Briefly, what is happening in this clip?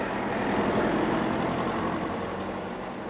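A motor vehicle engine running.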